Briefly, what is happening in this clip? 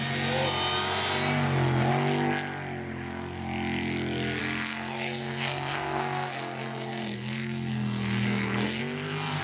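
V8 jet sprint boat engine running hard, its pitch rising and falling again and again as the throttle comes on and off through the course's turns, over a hiss of water jet and spray.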